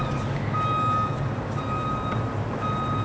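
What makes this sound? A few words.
reversing alarm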